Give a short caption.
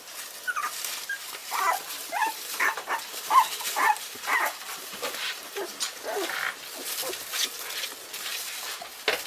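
Four-week-old Parson Russell Terrier puppies whimpering and yipping in short, high squeaks, over the crinkle of a plastic bin liner as they push into the bin.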